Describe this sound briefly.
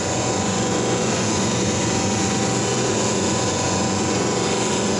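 Hydraulic power pack of a semi-automatic paper plate making machine running with a steady hum while the die presses a plate.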